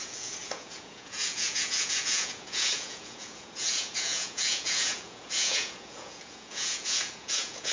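Sanding block rubbed by hand along the edge of a balsa glider wing, in quick back-and-forth strokes. The strokes come in short runs with pauses between them.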